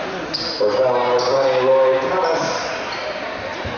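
Basketball game in a gym: crowd voices with one long shout starting about a second in, sneakers squeaking briefly on the hardwood court, and a ball bounce near the end, all echoing in the large hall.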